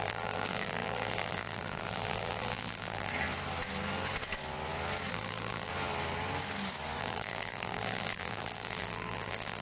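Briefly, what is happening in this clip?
Two backpack brush cutters running together as they cut through ferns and undergrowth. Their small engines keep rising and falling in pitch as the cutting heads load and unload.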